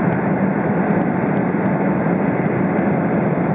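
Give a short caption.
Steady engine and airflow noise inside the cabin of a Boeing 777-300ER climbing after takeoff, from its GE90-115B turbofans, with a deep even drone and a faint steady whine above it.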